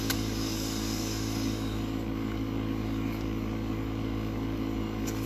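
A steady low machine hum, several level tones stacked together, with a couple of faint clicks.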